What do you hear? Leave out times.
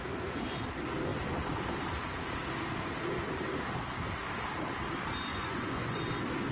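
Zoomlion FH100E rice combine harvester running under load while it cuts and threshes rice.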